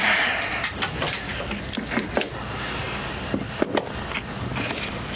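Scattered light clicks and knocks of vinyl J-channel trim being pushed up and fitted against a porch ceiling, mixed with quiet talk.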